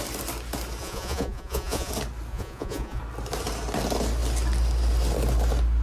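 Small hand knife slicing along clear packing tape on a cardboard box seam: irregular scraping and crinkling of tape and cardboard with scattered small clicks.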